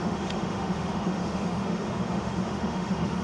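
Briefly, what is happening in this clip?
Steady low hum and rumble in the kitchen, with a few light clinks and a short scrape of a steel spatula against the steel pan of curry.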